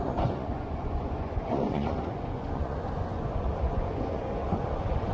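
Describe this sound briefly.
Class 50 steam locomotive standing at its train.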